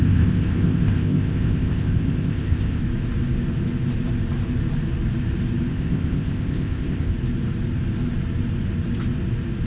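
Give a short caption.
Steady low rumble heard inside the cabin of a Boeing 787-9 taxiing on its GEnx-1B engines at low thrust.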